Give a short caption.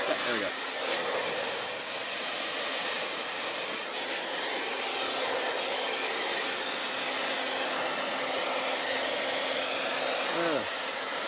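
Hand-held hair dryer blowing steadily into an open desktop computer case to clear out dust.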